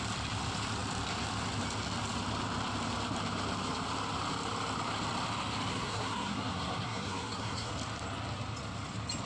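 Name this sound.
tractor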